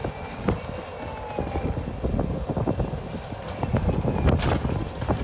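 Bobcat compact track loader working: its engine running under load as it pushes dirt, tyres and debris with the bucket, with irregular knocking and clattering from the tracks and rubble and one sharp crack near the end.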